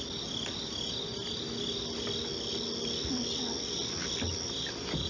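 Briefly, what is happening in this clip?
Night insects calling: a steady, high pulsing trill.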